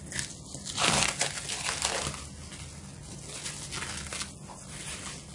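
Plastic cling film crinkling and crackling as it is peeled off the rim of a stainless steel bowl. It is loudest about half a second in, with a second, quieter stretch of crinkling a few seconds later.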